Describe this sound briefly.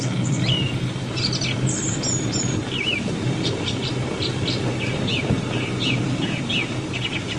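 Many birds chirping and singing in quick short calls, over a steady low rumble of the model freight train's wagons rolling along the track.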